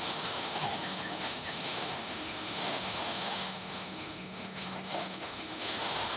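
Clear plastic bag rustling, a few sharp taps and a soft patter as coarse salt is sprinkled over the inside of a raw pig carcass. A steady high-pitched insect chirring runs underneath.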